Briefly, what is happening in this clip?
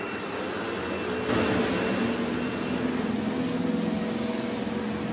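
City street ambience.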